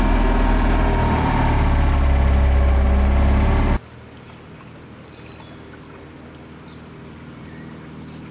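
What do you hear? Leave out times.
Honda four-stroke outboard motor running close up, its note shifting a couple of times as the throttle changes.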